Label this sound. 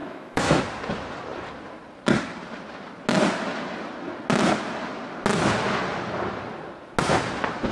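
fireworks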